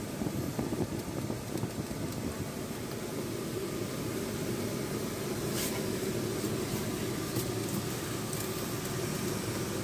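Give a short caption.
Steady low drone of a car, with a few light clicks of plastic dashboard trim as a cord is pushed into the gap at its edge.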